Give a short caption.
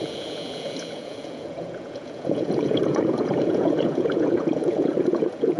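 Scuba diver breathing through a regulator underwater. Long rushes of exhaled bubbles, three in all, alternate with shorter, quieter inhalations that carry a thin hiss from the regulator.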